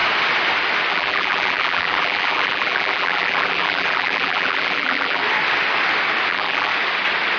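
Studio audience applauding, a dense, steady clapping that eases a little near the end.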